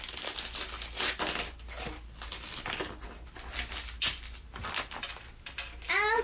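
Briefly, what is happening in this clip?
Clear plastic bags crinkling and rustling as they are handled and pulled open, with irregular louder crackles.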